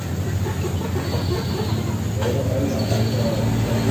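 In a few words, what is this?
engine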